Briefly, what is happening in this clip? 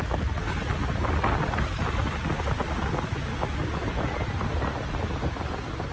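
Wind rushing over the microphone of a moving motorcycle, with road and traffic noise underneath; a steady, loud rush.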